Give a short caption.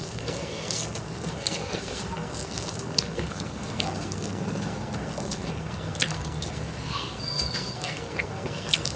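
Close-miked eating by hand: fingers mixing and squishing rice and curry on metal plates, with chewing and many small wet clicks and smacks.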